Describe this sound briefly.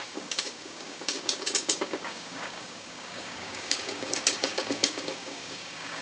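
A small hand tool scratching and scraping paint along the edge of a clear painted panel: irregular clicks and short scrapes.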